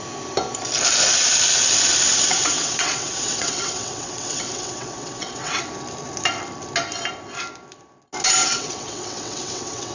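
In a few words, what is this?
sizzling oil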